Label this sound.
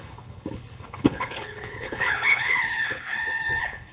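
rooster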